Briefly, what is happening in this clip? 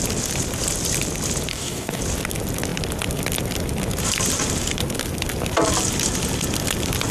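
A bonfire of pruned grapevine cuttings crackling and popping over a steady hiss, with many sharp snaps.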